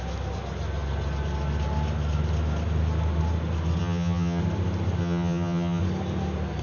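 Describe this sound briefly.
A blade scraping and cutting at a bamboo stalk.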